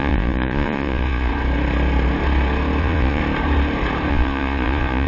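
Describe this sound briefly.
Dirt bike engine running while riding over a gravel road, its pitch rising and falling with the throttle, with heavy wind rumble on the microphone and a few knocks from the rough surface.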